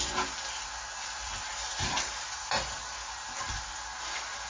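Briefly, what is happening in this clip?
Egg toast frying in a non-stick pan: a steady faint sizzle, with scattered sharp clicks and scrapes of a metal spoon against the pan.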